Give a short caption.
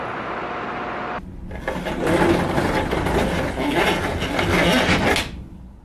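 Steady hum of distant night-time city traffic.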